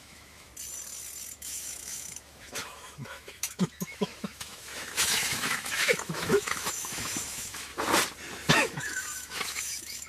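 Small ice-fishing spinning reel being cranked with a steady whirring rattle, twice, with knocks from handling the rod between. Short excited voices come through the middle, and there is a sharp click near the end.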